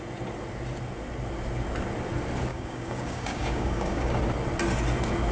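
Water boiling in a stainless steel pot: a steady bubbling rumble that slowly grows louder, with a couple of light clicks as a metal spoon lowers quail eggs into it.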